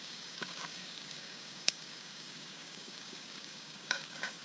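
Beef strips and green beans sizzling in a cast-iron skillet, cooking in the beef's marinade juices, with a steady frying hiss. Metal tongs click against the pan a few times, the sharpest click a little before two seconds in.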